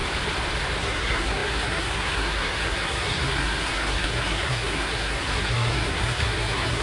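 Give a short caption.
Steady rushing splash of a fountain aerator playing in a lake, with a low rumble underneath.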